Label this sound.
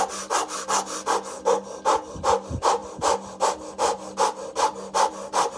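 breathing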